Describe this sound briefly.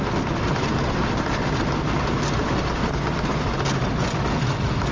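Wooden roller coaster train rolling over wooden track: a loud, steady rumble with a few sharp clicks and clacks from the wheels.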